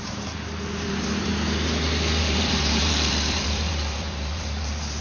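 A motor vehicle passing by on the road: a steady low engine hum with tyre noise that swells to its loudest about halfway through and then fades.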